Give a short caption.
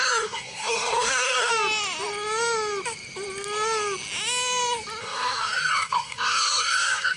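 Newborn baby crying.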